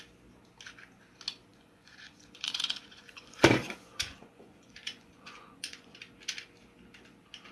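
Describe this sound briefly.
Small 3D-printed plastic parts clicking and rattling as they are turned and pulled apart by hand while the drive assembly is unthreaded.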